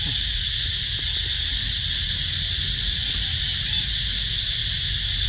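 A steady, high-pitched chorus of insects, crickets or cicadas, droning without a break, with a low rumble underneath.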